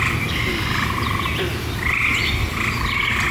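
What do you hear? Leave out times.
A chorus of frogs calling.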